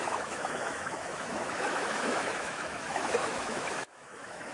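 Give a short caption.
Steady rushing water, a dense even roar.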